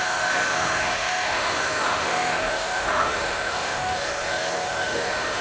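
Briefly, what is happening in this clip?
Wahl electric pet clippers running with a steady buzz as they cut through a cat's long chest fur.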